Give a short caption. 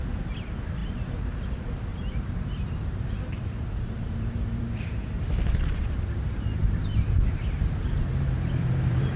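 Passing traffic on a residential street.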